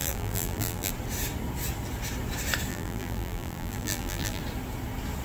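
Small paintbrush mixing paint on a foam palette tray: faint soft scratchy strokes and light taps, over a low steady room hum.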